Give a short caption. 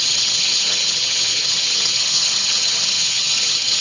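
AC TIG welding arc on 3 mm aluminium sheet.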